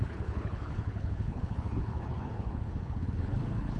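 City street traffic: vehicle engines, among them motorcycles, running and passing in a steady rumble.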